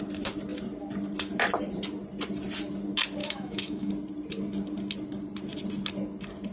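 Small irregular clicks and taps of fingers and fingernails pressing a tiny push-on antenna connector onto a laptop's mini PCIe Wi-Fi card, the connector not yet seated. A low steady hum runs underneath.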